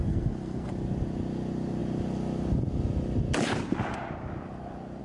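A single shot from a Desert Tech MDR rifle in 5.56 mm, about three and a half seconds in: a sharp crack followed by an echo trailing off over about a second.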